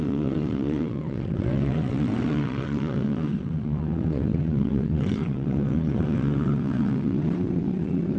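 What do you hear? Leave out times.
Racing ATV engines revving as quads ride past on the dirt course, the pitch rising and falling again and again with the throttle.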